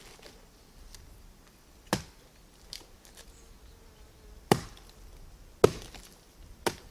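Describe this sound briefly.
Rotten wood of a decayed fallen log being broken apart. Scattered sharp snaps and cracks come first.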